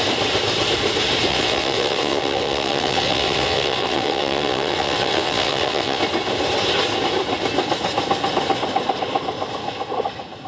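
Rail tank cars of a freight train rolling past, steel wheels clicking rhythmically over the rail joints. The noise drops away suddenly as the last car clears, near the end.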